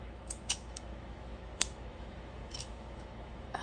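A few small, sharp clicks and taps as small craft items are handled and set down, over a low steady hum.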